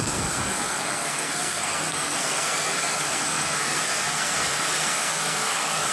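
Steady outdoor background hiss at an open overlook, with a thin, high, steady tone running through it. There is one brief low bump shortly after the start.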